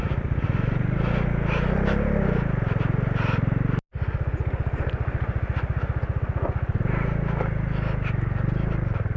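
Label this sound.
motorcycle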